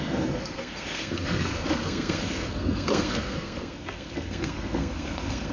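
Corrugated cardboard rustling and scraping as it is folded and wrapped around a plastic-wrapped tractor hood, with a sharper crackle about three seconds in.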